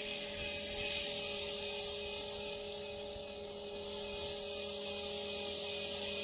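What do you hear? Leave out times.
Electric Blade 450 3D RC helicopter's brushless motor and rotors whining steadily at flying head speed.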